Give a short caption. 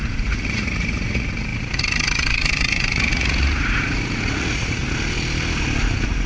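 Quad bike engine running on a muddy dirt track, its note rising and falling with the throttle.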